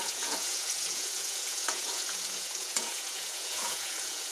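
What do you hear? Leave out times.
Mustard and poppy-seed fish curry sizzling in a metal kadai over a gas flame, a steady hiss, with a spatula scraping and clicking against the pan now and then as it spoons gravy over the fried fish.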